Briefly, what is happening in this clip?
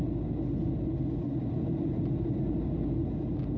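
Jet airliner cabin noise in flight: the steady drone of the engines and rushing air heard from a window seat, strongest as a low hum.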